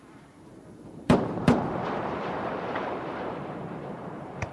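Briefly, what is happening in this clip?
Space shuttle orbiter's twin sonic booms.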